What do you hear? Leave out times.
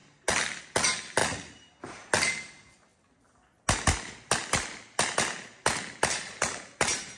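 Pistol-caliber carbine firing rapid strings of shots, many in quick pairs, each shot echoing briefly off the range walls.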